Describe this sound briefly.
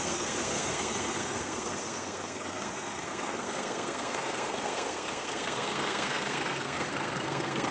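Heavy diesel engines of a wheel loader and a Scania truck running.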